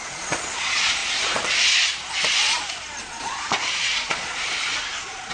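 1/10 electric off-road RC buggies racing on a dirt track: a hissing rush of motors and spinning tyres that swells as the cars accelerate, with several sharp clicks and a few brief rising and falling whines.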